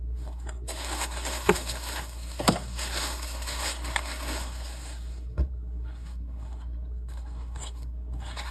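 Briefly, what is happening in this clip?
Tissue paper crinkling and rustling in bursts as a shoe is unwrapped in its cardboard shoebox, with a few light knocks, over a steady low hum.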